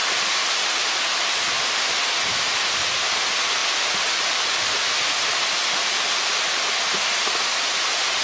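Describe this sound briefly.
A loud, steady hiss with no low rumble.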